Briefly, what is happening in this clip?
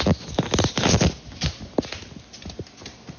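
Handling noise from a phone being carried while its holder moves through the house.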